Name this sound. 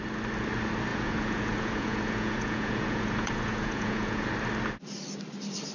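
marker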